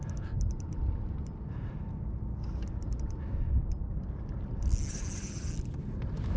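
Wind buffeting the microphone while a flathead is played on a spinning rod, with short runs of clicks from the reel, a one-second hiss about four and a half seconds in and a loud knock near the end.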